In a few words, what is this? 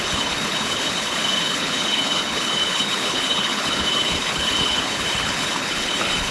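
rapids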